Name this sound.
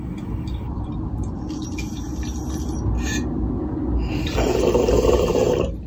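bong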